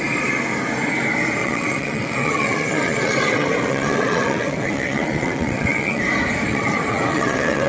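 Propane roofing torch running steadily, a continuous loud roar as it heats and melts the underside of a bitumen membrane roll being laid.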